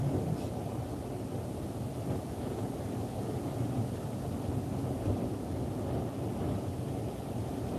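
Steady low rumble of storm wind and lake surf, with small surges, heard from inside a car.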